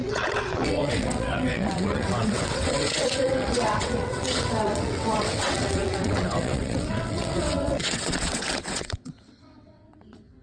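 Indistinct background voices with a few sharp clicks or knocks, cutting off suddenly about eight and a half seconds in, followed by near silence.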